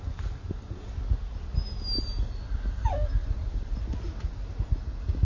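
A puppy whining, with a short falling whimper about two and a half seconds in and a few faint high squeaks just before it, over a steady low rumble.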